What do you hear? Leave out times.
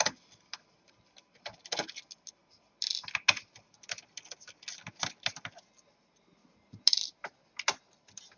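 Small screwdriver taking the screws out of a laptop's plastic bottom cover: irregular clusters of light clicks and small metallic rattles, with a few louder clicks.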